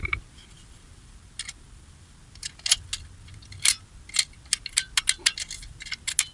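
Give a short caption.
Metal mortise door lock being worked by hand: many sharp, irregular metallic clicks and snaps of the lock mechanism, with some scraping of metal parts.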